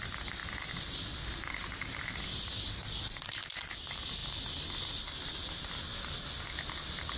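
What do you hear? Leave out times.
Aerosol spray-paint can spraying in long, steady hisses, with short breaks. A few sharp knocks and clatters come before the spraying starts and in the breaks.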